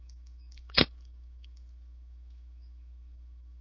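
A single sharp click about a second in, with a few much fainter ticks and a faint steady low hum underneath.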